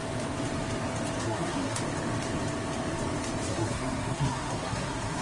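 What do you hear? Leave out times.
Running noise of a Yokohama Seaside Line rubber-tyred automated guideway train cruising along its elevated track: a steady low rumble with a steady whine over it and faint ticks.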